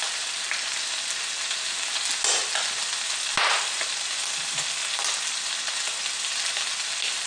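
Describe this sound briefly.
Three thin slices of bacon sizzling in a frying pan: a steady high hiss with scattered sharp pops and crackles of spitting fat.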